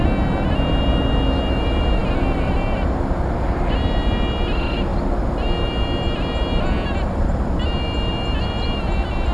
金獅步道, Hukou Township, Hsinchu County - Near high-speed railroads
Near high-speed railroads, traffic sound, birds, Suona
Hsinchu County, Taiwan, 12 August 2017